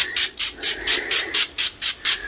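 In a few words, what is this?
perfume spray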